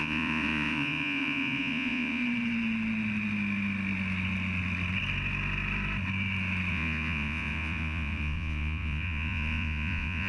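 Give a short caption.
YCF 125cc four-stroke single-cylinder pit bike engine heard onboard at racing revs while lapping a track.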